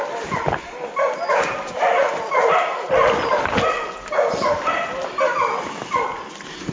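Bear hounds baying repeatedly at a treed black bear, calls coming several times a second and overlapping. Sharp crackles of brush and footsteps on the slope are mixed in.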